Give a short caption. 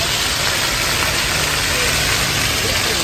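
A small tourist road train's engine idling in a steady low run under a constant hiss, with faint voices of people.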